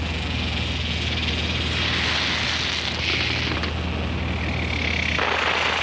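A steady high chorus of insects chirring, over a low steady hum. A broad rushing noise swells up near the end.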